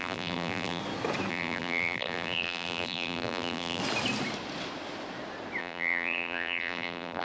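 Outdoor ambience: a steady background hiss with scattered short, high chirps and a few sharp clicks, the loudest click about two seconds in.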